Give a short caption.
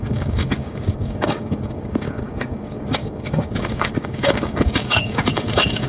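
A wheel and tyre being handled on concrete beside a homemade steel-pipe bead breaker: scattered scrapes, footsteps and light knocks.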